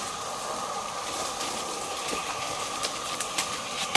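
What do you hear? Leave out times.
Equatorial rainforest ambience: a steady, high insect drone with scattered sharp snaps and knocks.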